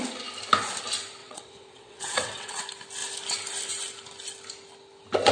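Whole green gram (mung beans) rattling and clicking as a hand stirs them in a plastic bowl and tips them into a pressure cooker pot, with a faint steady hum behind.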